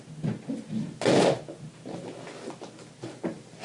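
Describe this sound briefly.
Plastic paint bottles being handled and set down on a desk.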